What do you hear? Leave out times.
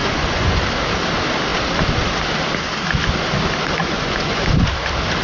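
Steady rain falling.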